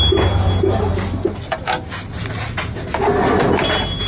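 Metal clicks and knocks from hands and tools working on a motorcycle's rear wheel and swingarm, with a short scraping rub about three and a half seconds in.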